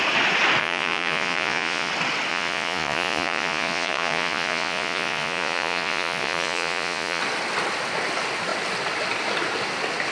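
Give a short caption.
Shallow, rocky river running fast over stones and small rapids.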